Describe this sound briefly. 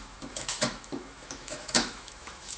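Carving knife whittling a block of wood: scraping cuts with sharp clicks as each stroke finishes.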